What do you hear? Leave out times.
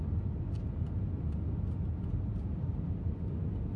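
Cabin noise inside an Airbus A320ceo descending on approach with flaps extended: a steady, loud rumble of engines and airflow, with faint whining tones that shift slightly in pitch.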